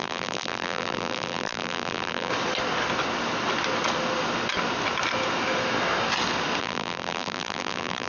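Camera handling noise: scattered sharp clicks and taps at irregular moments, the loudest about two and a half and four and a half seconds in, over a faint steady hiss.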